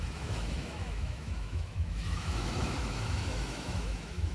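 Small waves washing up on a sandy beach, swelling about two seconds in, with wind buffeting the microphone.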